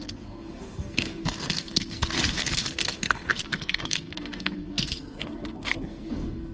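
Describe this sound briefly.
Hands sifting through a pile of small plastic action figures, parts and accessories.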